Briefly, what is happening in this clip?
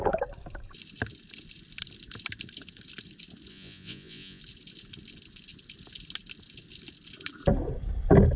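Underwater water sounds through a submerged camera: a muffled rush and bubbling.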